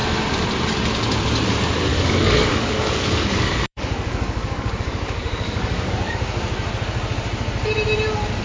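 Motorcycle engine idling steadily. The sound cuts out for an instant about three and a half seconds in.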